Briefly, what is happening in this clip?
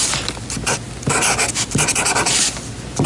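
Red felt-tip marker writing numbers on lined paper, heard as short, irregular scratchy strokes.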